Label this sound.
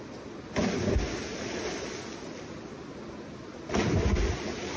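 splash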